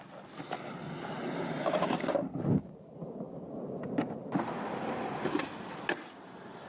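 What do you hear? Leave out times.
Skateboard wheels rolling over concrete, with scattered clacks of the board against the ground. A deck slides along a concrete ledge.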